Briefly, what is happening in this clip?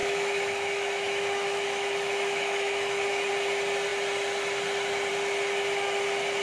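Blue Elephant CNC router's spindle running at a steady high whine while its bit routes a relief pattern into a wooden door panel, over an even rushing noise of the cut.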